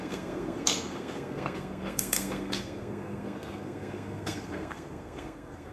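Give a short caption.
Close-up eating sounds: sprigs of fresh raw vegetables and herbs rustling and snapping as they are picked by hand, with chewing and a few sharp crackles and clicks scattered through, over a low steady hum.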